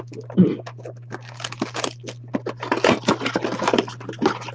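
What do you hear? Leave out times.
Clear plastic shrink-wrap crinkling and tearing as it is stripped off a Panini Prizm basketball blaster box.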